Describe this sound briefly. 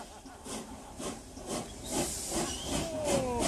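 Three-cylinder steam locomotive (LNER A1 Pacific 60163 Tornado) starting away.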